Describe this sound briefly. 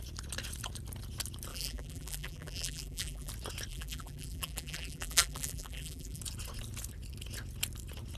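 Close-miked eating sounds: chewing and biting of meat torn from the bone and biryani rice, with many small wet mouth clicks over a steady low hum.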